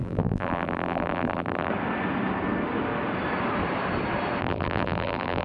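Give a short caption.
Boeing 747's four jet engines on final approach, passing low overhead.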